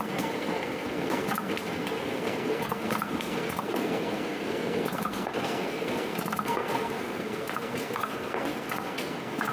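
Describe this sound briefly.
Heidirose HD S01 CD/DVD sorting machine running: a steady motor hum under irregular clicks and clatter from its belts, rollers and the plastic discs passing through.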